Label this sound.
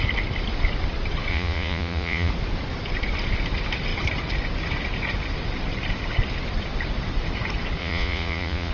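sea waves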